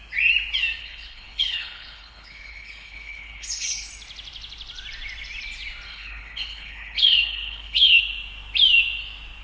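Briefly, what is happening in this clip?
Songbirds singing and chirping: a continuous series of short, clear whistled notes, many sliding down in pitch, with brief gaps between phrases.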